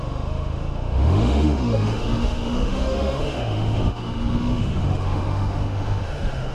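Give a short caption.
Motorcycle engine running quietly.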